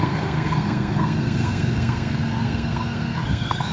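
A 70 mm electric ducted fan in a foam RC jet model runs with a thin steady whine, which climbs in pitch near the end as the throttle is opened for a take-off run.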